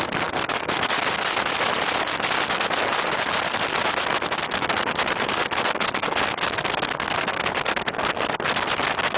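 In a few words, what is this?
pickup truck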